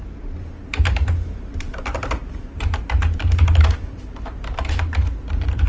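Typing on a computer keyboard: irregular runs of quick keystroke clicks, starting about half a second in.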